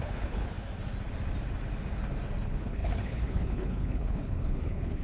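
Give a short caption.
A vehicle driving slowly along a town street: steady engine and road rumble.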